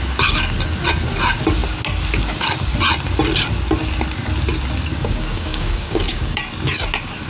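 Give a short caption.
A steel ladle scraping and clinking against a black kadai as fried onions and red chilli powder are stirred, over a steady low sizzle of oil.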